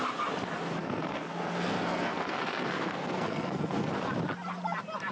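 A car accelerating away with its engine running under loud rushing wind and road noise buffeting the microphone.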